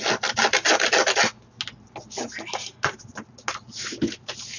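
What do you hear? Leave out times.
Hands rubbing and rustling layered patterned paper and cardstock in many short, separate strokes.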